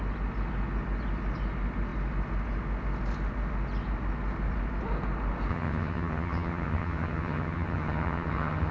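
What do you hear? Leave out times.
Vehicle engine idling close by, a low, even, steady throb.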